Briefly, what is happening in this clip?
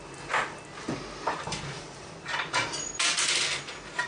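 Claw hammer striking iron nails in a wooden plank to knock them out.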